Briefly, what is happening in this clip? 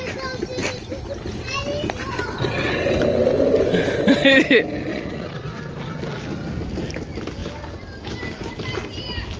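Children's voices and chatter.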